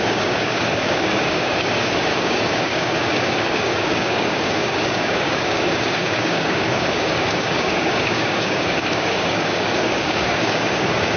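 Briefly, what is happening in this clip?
Steady heavy rain, an even hiss of falling water with no let-up or thunder.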